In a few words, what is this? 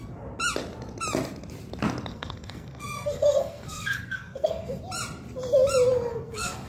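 squeaky shoes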